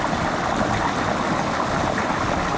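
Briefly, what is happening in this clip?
Irrigation water gushing from a pipe outlet and splashing into an earthen channel, a steady rushing of water.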